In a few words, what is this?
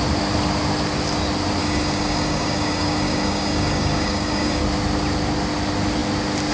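sword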